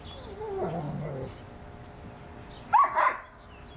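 Dogs vocalising during play: a wavering, pitch-sliding dog sound for about the first second and a half, then two short loud barks close together about three seconds in.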